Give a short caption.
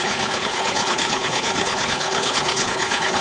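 A steady, even hiss with a faint steady hum underneath, unchanging throughout.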